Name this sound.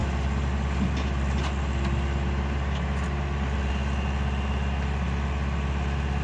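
excavator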